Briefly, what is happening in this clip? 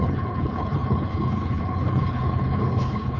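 Motorcycle engine running steadily at an even, unchanging speed, with a steady high whine over it.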